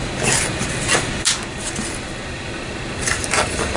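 A few faint short clicks and scrapes of a glass 3D-printer build plate being handled while fingers pick at a black ABS print stuck to it.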